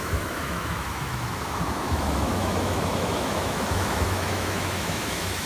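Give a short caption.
Small sea waves breaking and washing up over sand, with wind rumbling on the microphone.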